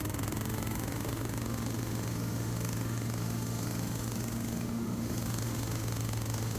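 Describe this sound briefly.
Troy-Bilt Mustang 50 zero-turn riding mower's 24-horsepower engine running steadily.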